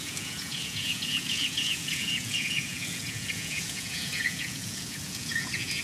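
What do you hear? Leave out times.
Beef steaks sizzling on a hot stone slab, a steady hiss, with birds chirping in repeated short bursts over it.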